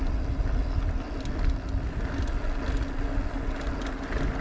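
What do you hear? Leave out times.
Mountain bike riding downhill over rock and dirt: heavy wind rush on the camera microphone, tyres and frame rattling over the rough trail, with a steady hum underneath.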